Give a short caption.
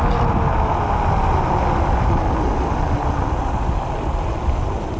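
Fat-tyre electric bike riding on pavement: wind buffets the microphone, and a faint whine from the bike slowly falls in pitch as it slows down.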